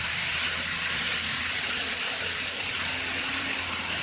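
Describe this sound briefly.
Model train of blue Hokutosei sleeper cars running on layout track.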